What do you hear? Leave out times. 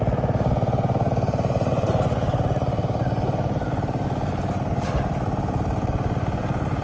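A small engine running steadily, a low even hum with no change in speed.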